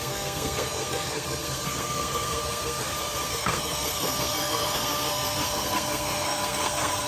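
1/16-scale RC John Deere S690 combine model unloading grain, its small electric auger motor running as a steady whir with a steady hum. A single sharp click about three seconds in.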